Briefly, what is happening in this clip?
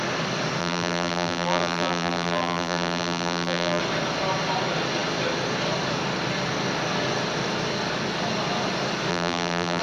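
Steady, loud machinery noise of a running sawdust-fired biomass steam boiler plant, its fans and combustion equipment working continuously without pause.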